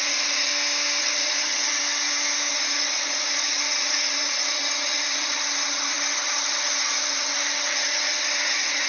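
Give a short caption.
Wood router motor serving as a CNC router's spindle, running at constant speed as a small ball-nose bit carves the finishing pass of a wooden corbel. A steady whine with an even hum beneath it, unchanging throughout.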